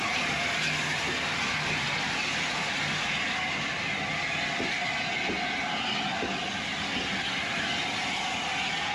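A heritage railway train running on the track: a steady rushing noise with a few faint clicks about halfway through.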